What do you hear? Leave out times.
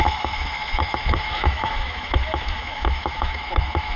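Wind buffeting and knocks on a helmet-mounted GoPro in its housing as a kart pulls away.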